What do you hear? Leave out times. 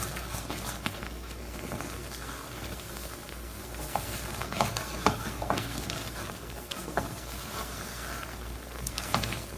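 Silicone spatula stirring and scraping a thick cashew-paste mixture with ghee around a nonstick pan on the heat, with frequent short scrapes and soft knocks over a steady sizzle as the mixture bubbles.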